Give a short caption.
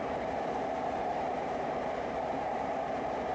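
Tokyo Metro 05 series electric train running between stations, heard from its cab: a steady rumble of wheels and running gear on the rails, with a few faint clicks.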